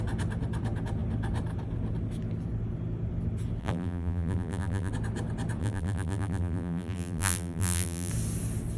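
A coin scraping the coating off a scratch-off lottery ticket in a quick run of short strokes, followed near the end by two louder scrapes.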